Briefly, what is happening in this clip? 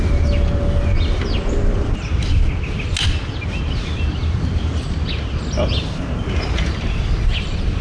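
Telescoping flagpole being extended section by section, with a few sharp clicks as the sections slide and lock.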